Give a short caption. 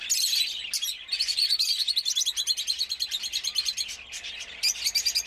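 Rosy-faced lovebirds chattering while mating: a dense, unbroken stream of high chirps and twitters.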